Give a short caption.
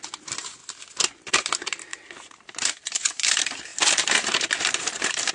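Plastic bags crinkling and rustling as they are handled and opened, in irregular bursts of crackle.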